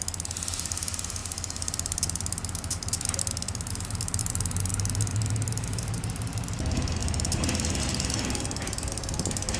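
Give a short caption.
EMD SW8 switcher locomotive's diesel engine running at low speed as it passes.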